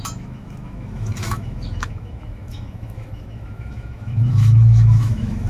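A low engine rumble that swells louder about halfway through, with scattered light clicks and scrapes of fish being cut on a boti blade.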